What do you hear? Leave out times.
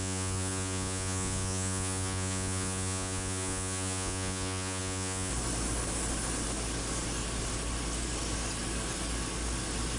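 Double-action, suction-feed airbrush spraying paint: a steady hiss of air, with a low steady hum beneath it.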